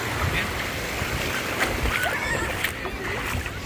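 Beach ambience: a steady rushing noise with a low rumble, faint distant voices and a few small clicks.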